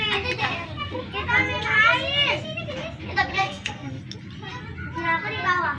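Children's voices: kids talking and calling out, high-pitched and lively, with one sharp click about three and a half seconds in.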